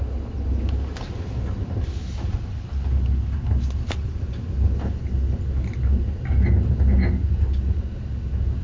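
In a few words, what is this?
cable car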